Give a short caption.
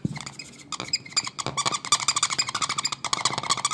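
Felt-tip marker squeaking across a whiteboard in quick, rapid writing strokes.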